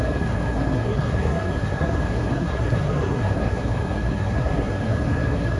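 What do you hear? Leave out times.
Turbine helicopter running on the ground, heard from inside the cabin: a steady low rumble under a high turbine whine held on a couple of even pitches.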